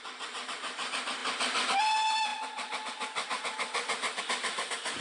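Steam locomotive working hard, its exhaust beating in a quick, even rhythm. The whistle sounds about two seconds in, sliding up briefly, then holds a steady note for about two seconds and fades.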